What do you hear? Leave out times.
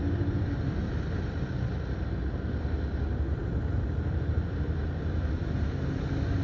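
Ride noise from a moving vehicle: a steady low rumble of engine and road, with wind buffeting the microphone.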